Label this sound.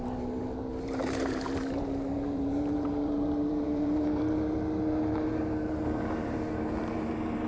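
boat motor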